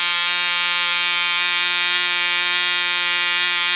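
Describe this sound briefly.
1960s 1cc ME Heron model diesel engine running steadily at high speed: a high-pitched, even buzz with many overtones. Its compression screw is being adjusted by hand while it runs.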